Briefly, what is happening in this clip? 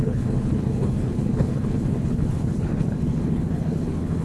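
Scania R500 truck's 13-litre six-cylinder diesel heard from inside the cab, pulling steadily under a 25-ton load with a low, even drone.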